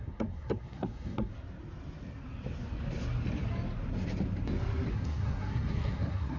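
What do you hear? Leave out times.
A cleaver chopping grilled meat on a chopping block.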